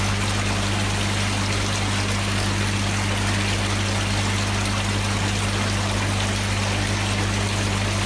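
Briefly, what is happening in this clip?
Water trickling steadily from a fish sculpture's mouth into the basin of a self-contained floor fountain, over a steady low hum.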